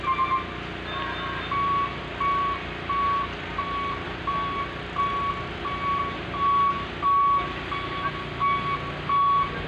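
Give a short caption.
Dump truck's reversing alarm beeping steadily as the sand-laden truck backs up, over its engine running.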